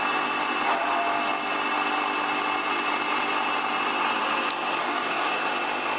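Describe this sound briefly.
Stainless-steel colloid mill running steadily while grinding a wet paste: an even, unbroken machine sound with several steady tones over a grinding noise.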